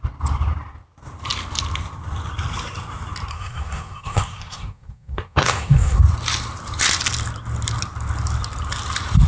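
Leaves and brush rustling and crunching close to the microphone as someone pushes into a leafy shrub beside a tree trunk, in irregular crackles that grow louder about halfway through.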